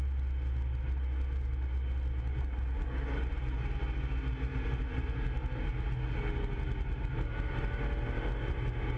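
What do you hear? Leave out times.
Nissan Skyline GT-R (KPGC10) S20 twin-cam straight-six heard from inside the cabin at racing speed, its pitch rising repeatedly as it pulls through the revs.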